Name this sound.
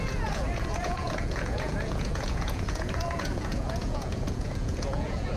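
crowd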